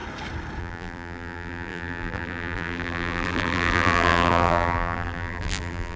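A car driving past on the road: tyre and engine noise swells to its loudest about four seconds in, then fades away.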